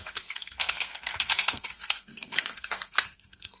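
Typing on a computer keyboard: a quick run of soft keystrokes that thins out near the end.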